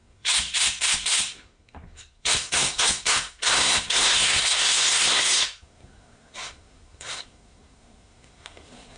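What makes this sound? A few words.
wire brush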